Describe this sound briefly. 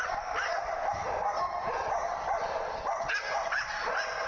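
Many dogs barking and yipping at once, overlapping in a steady, unbroken din.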